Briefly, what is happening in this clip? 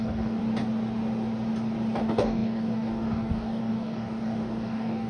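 A steady low electrical hum from a running kitchen appliance, with a handful of light clicks and knocks from kitchen items being handled.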